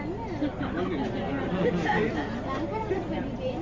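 Indistinct chatter of several people talking at once, with overlapping voices throughout, over a steady low rumble.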